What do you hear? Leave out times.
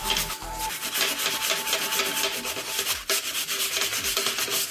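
Sandpaper rubbed by hand over a metal furniture handle in rapid, even back-and-forth strokes, sanding off scratches and stains to polish it.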